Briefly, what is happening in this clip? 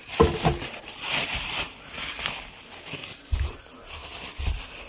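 Plastic bags rustling and crinkling as plastic-wrapped lumps of chalk are moved around inside a plastic carrier bag.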